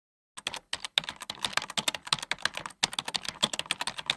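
Rapid computer keyboard typing, many quick key clicks in an uneven stream, starting about half a second in.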